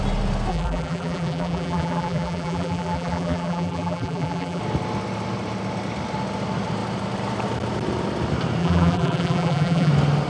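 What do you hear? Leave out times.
Harley-Davidson touring motorcycle's V-twin engine running on the move, heard from the rider's seat, swelling under throttle a few times and easing off between, over steady wind and road noise.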